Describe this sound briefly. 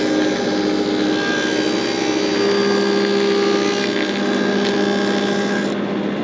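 Woodmaster thickness planer running with a steady hum.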